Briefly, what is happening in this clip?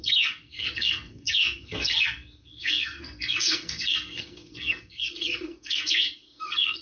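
Budgerigars chirping and chattering.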